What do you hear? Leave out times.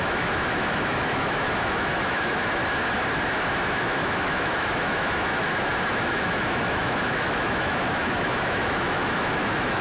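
Kerosene-burning model jet turbine running steadily in flight, heard from on board the plane: a loud, even rush with a steady high whine that holds one pitch throughout.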